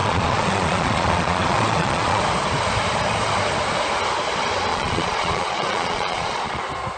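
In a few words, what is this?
freight train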